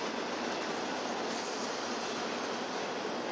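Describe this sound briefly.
BNSF intermodal freight train's double-stack container cars and trailer flatcars rolling past steadily, a constant loud rush of steel wheels running on the rails.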